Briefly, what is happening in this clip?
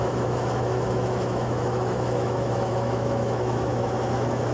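Peanut thresher running at a steady, unchanging hum while it threshes dried peanut plants, with several steady tones over a constant low drone.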